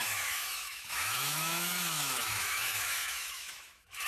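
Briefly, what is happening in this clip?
Electric orbital sheet sander running against the edges of an oak board: a steady motor hum with a rasping hiss on top.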